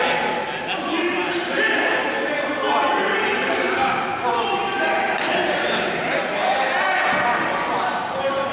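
Indistinct voices of players and referees chattering, echoing in a large gym hall, with one sharp knock about five seconds in.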